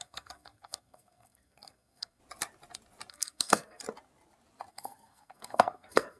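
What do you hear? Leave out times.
Plastic housing of a hair dryer being unclipped and pried apart by hand: irregular clicks, snaps and knocks of plastic parts, a dozen or so sharper ones spread through with quieter handling between.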